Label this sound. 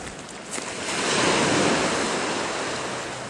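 ocean waves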